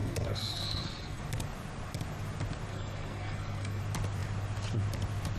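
Computer keyboard keys pressed one at a time while typing a short line of text, giving sparse single clicks roughly a second apart over a steady low hum.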